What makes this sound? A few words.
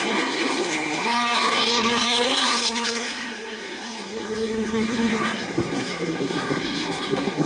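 RC boat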